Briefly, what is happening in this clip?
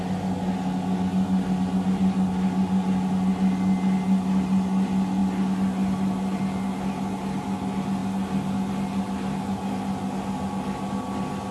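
Samsung EcoBubble front-loading washing machine running an empty quick-wash cycle.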